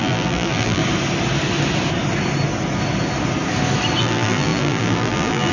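Wind buffeting a phone's microphone: a steady rushing noise with an uneven low rumble.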